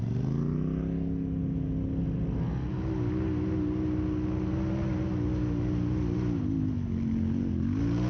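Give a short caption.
Side-by-side UTV engine running and being revved.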